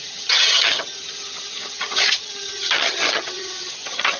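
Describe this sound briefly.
Hand work on wood.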